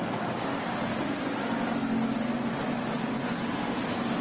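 Dirt-track race cars running at speed around the oval, their engines a loud, steady drone.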